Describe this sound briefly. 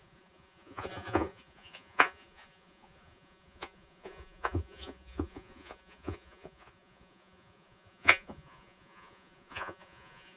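Plastic spring clamps being handled and snapped onto a board on a wooden workbench: scattered clicks and clacks.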